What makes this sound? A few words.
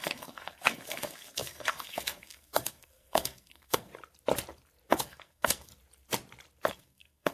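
taps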